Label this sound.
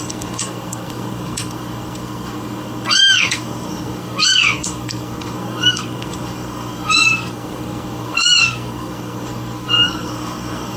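kitten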